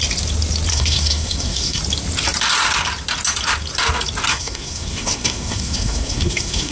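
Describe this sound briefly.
Sliced onions frying in hot oil in a metal pot: a steady sizzle with fine crackling.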